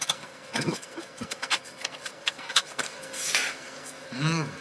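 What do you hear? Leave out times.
Tableware clicking and tapping during a meal.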